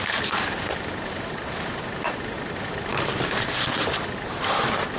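Cardstock tags and pockets of a handmade paper journal being handled: faint paper rustles with a few light taps and clicks, in short clusters.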